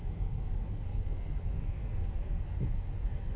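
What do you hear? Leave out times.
Car driving on a bumpy unpaved dirt road, heard from inside the cabin: a steady low rumble of tyres and engine.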